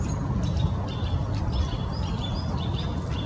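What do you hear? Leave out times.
Outdoor ambience with small birds chirping and singing over a steady low rumble.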